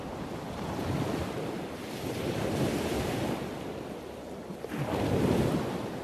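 Surf washing on a sandy beach, with wind; the wash swells up twice, about a second in and again around five seconds in.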